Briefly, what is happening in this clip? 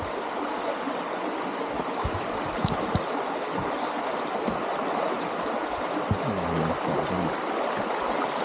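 Water rushing steadily in a waterfall stream.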